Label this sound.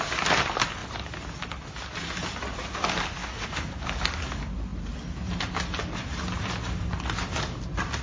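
fabric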